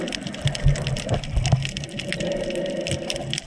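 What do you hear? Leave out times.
Water sound picked up through a GoPro's waterproof housing while snorkeling.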